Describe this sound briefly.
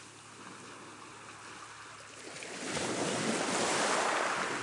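Choppy sea wash.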